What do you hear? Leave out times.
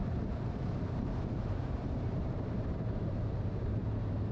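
Motorbike engine running steadily at cruising speed under heavy wind rush on the camera's microphone, the engine hum shifting a little in pitch now and then.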